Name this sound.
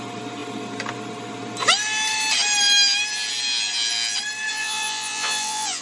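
trim router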